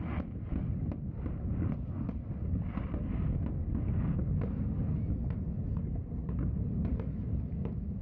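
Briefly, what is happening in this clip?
Aerial fireworks display in full barrage: a rapid, unbroken run of sharp cracks and pops over a constant low rumble of shell bursts.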